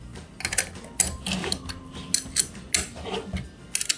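Small ratchet wrench clicking in short runs of two or three clicks, several times over, as it tightens the hex bolts that fasten the bottom plate to a bronze water meter's body.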